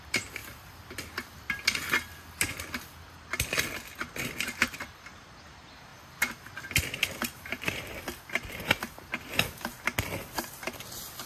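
Footsteps on a forest floor of dry leaf litter and fallen twigs: irregular crunching and twig snapping, with a short pause about halfway through.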